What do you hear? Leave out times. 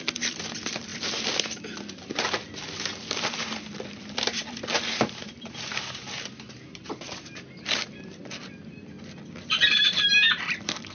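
Scissors snipping through black bubble-wrap plastic, with the plastic crinkling and tearing as it is cut and pulled off a cardboard box, in irregular snips and rustles.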